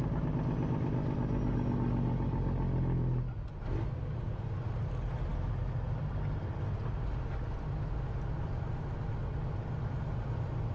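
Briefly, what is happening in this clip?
Detroit diesel engine of a Peterbilt 379 big rig running steadily.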